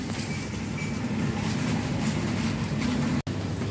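Steady low hum of supermarket background noise, with a brief cut-out about three and a half seconds in.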